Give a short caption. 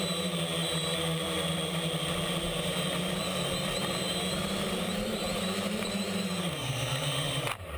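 Storm Drone 4 quadcopter's motors and propellers buzzing steadily, heard from the GoPro mounted on the drone.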